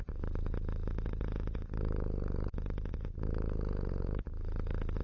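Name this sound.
cat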